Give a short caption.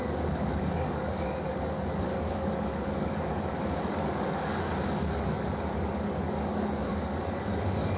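SL tram running, heard from inside the passenger cabin: a steady low rumble of wheels on rails and running gear.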